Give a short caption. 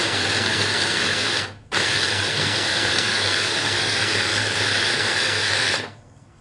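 Electric mini food chopper running in pulses as it chops blocks of ricotta into crumbs.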